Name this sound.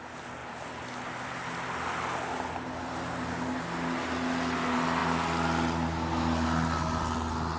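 diesel locomotive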